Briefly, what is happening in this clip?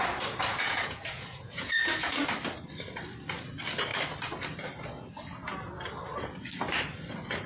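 Plastic front fairing panel of a Kymco Super Z 125 scooter being fitted by hand: irregular knocks, clicks and rattles as the panel is pushed and worked into place.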